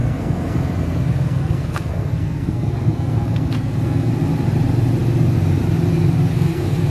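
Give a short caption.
A steady low engine rumble.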